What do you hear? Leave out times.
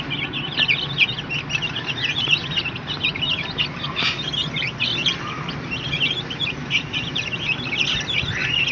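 A flock of young chicks, about two weeks old, peeping continuously, many short high calls overlapping, as they crowd round a dish pecking at grain.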